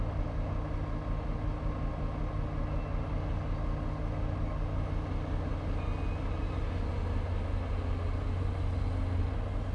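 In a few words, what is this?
diesel engine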